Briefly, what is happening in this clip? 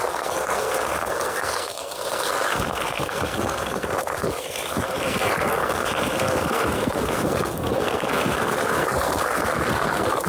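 Onewheel Pint X electric board's tyre rolling over a gravel and dirt trail: a steady crunching rumble that swells and eases with speed.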